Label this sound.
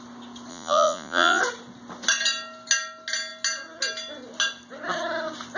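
puppy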